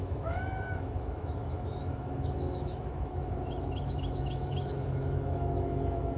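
1964 Corvair Monza Spyder's factory power top running as the top folds down: a steady low motor hum with a faint whine. A small bird chirps in quick series about three to five seconds in.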